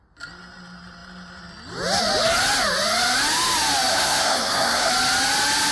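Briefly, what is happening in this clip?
FPV racing drone's electric motors.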